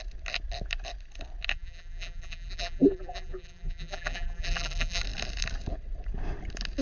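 Underwater sound picked up by a diver's camera while swimming over seagrass: rapid irregular clicks and crackles over a constant low rumble of moving water, with a brief wavering tone about two and a half seconds in.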